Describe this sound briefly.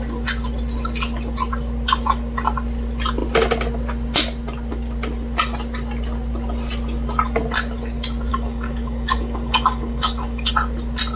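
A person chewing and smacking food close to the microphone, many short wet clicks scattered irregularly.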